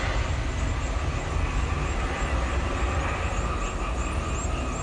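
Airbus A320 jet airliner's engines at takeoff thrust as it lifts off and climbs away from a wet runway: a steady, loud jet roar with a deep rumble.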